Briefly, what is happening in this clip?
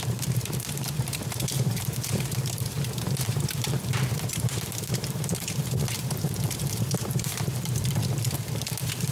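Wood fire crackling in a fireplace, with irregular sharp pops and snaps over a steady low rumble.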